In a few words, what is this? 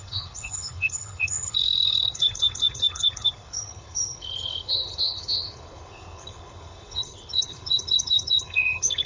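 bird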